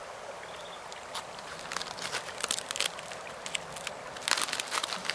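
Crinkling of a crumpled foil wrapper handled in the hands: a quiet, irregular scatter of small crackles that starts about a second in.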